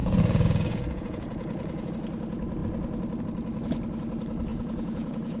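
Small skiff's outboard motor idling with a steady, evenly pulsing rumble, swelling louder briefly about half a second in.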